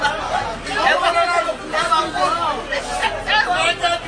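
Speech only: people talking and chattering.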